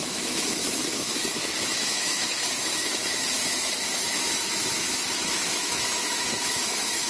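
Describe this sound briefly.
Live steam miniature locomotive modelled on ET&WNC #12 'Tweetsie' running at speed: rapid steam exhaust beats blended with wheels running on the rails, a loud, steady noise throughout.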